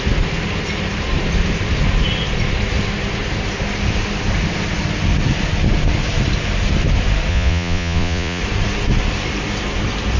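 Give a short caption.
Steady bubbling and splashing of aquarium aeration, with a low rumble underneath.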